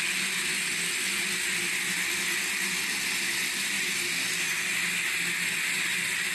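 Small electric motors and gearboxes of a double-sided RC stunt car whirring steadily as it drives and spins on a marble floor, with a brief break just after the start.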